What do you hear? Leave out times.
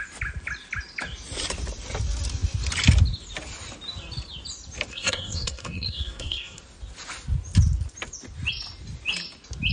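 Birds chirping.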